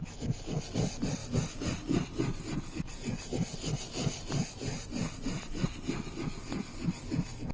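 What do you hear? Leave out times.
Yellow chalk scribbling quick loops on a blackboard, played in reverse.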